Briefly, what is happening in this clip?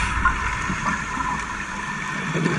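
Scuba diver breathing through a regulator underwater over steady underwater noise.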